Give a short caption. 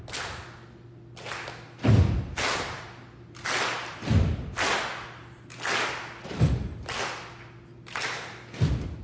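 Rhythmic percussion.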